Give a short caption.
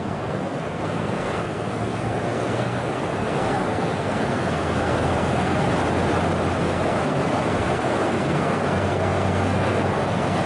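Flood-swollen river rushing through rapids.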